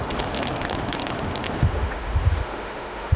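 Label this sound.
water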